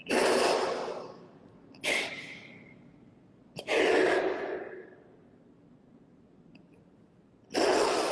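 A woman crying: four loud breathy sobs, each starting suddenly and fading over about a second, with pauses between them.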